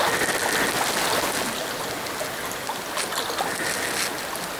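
River water flowing steadily over a pebble shallow, with a few faint small splashes about three to four seconds in.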